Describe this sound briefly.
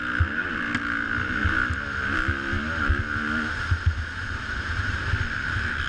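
450-class motocross bike engine being ridden hard, its pitch rising and falling again and again as the rider revs and shifts through the turns. Frequent short knocks come through over the engine.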